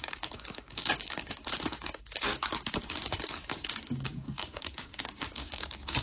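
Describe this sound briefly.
Foil wrapper of a Pokémon TCG booster pack being torn open and crinkled in the hands, a dense run of quick, sharp crackles.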